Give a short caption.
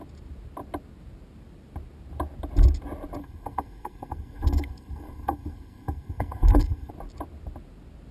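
Footsteps and scuffs on loose rock and gravel while scrambling down a rocky trail, with gear and the handheld camera pole clicking and knocking.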